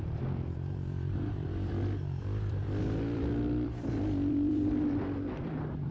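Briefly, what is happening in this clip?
A stock Honda CRF110F's small single-cylinder four-stroke engine, heard from on the bike, revving up and easing off again and again as it is ridden hard around a dirt track.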